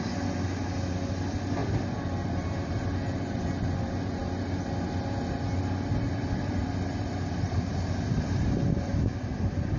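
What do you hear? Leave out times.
Caterpillar 320D tracked excavator's diesel engine and hydraulics working steadily under load as it digs soil and swings full buckets over to a dump truck.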